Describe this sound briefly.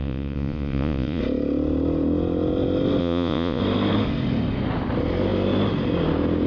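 Beta 500 RR-S dual-sport motorcycle's single-cylinder four-stroke engine running under way.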